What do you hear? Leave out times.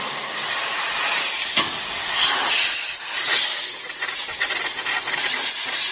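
Compressed-air blow gun hissing as it blows dust out of a microwave oven's vent holes.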